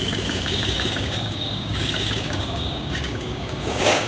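The electric starter of a Yamaha R15 V3's 155 cc single-cylinder engine, fed straight from a battery on the bench, spinning the engine over with a steady whine and fast, even ticking as a check that everything works. A single sharp crack comes near the end.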